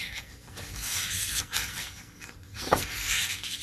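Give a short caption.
Thick photobook pages being turned by hand: faint paper rustling with a few soft flicks as the pages fall over.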